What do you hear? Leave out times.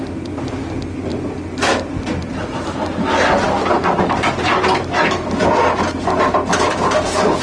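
Paper case folder being opened and its sheets handled and turned on a desk.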